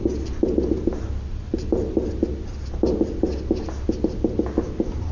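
Felt-tip marker writing numbers and plus signs: a quick run of short, irregular strokes and taps of the tip.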